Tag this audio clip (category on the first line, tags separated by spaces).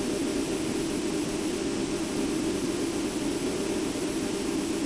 Soundscapes > Nature
weather-data natural-soundscape nature phenological-recording field-recording data-to-sound artistic-intervention alice-holt-forest raspberry-pi soundscape modified-soundscape sound-installation Dendrophone